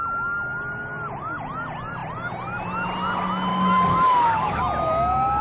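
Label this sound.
police siren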